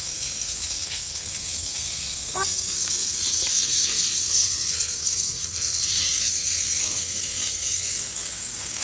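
Steady hiss of water spraying from a garden hose during a horse's bath.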